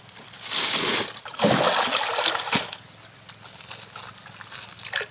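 Water splashing at the edge of the bank as hands dip into it and throw in bait: two splashy bursts about one and two seconds in, then a few faint small clicks.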